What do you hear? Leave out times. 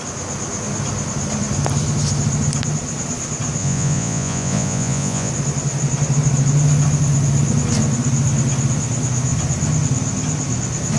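Crickets trilling in a steady, unbroken high chorus.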